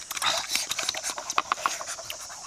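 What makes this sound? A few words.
knocks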